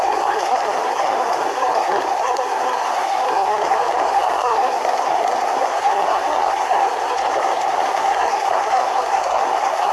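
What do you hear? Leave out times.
Steady rushing wind and road vibration of a bicycle rolling along a paved road, picked up by a bike-mounted GoPro camera; a dull, even, mid-pitched noise.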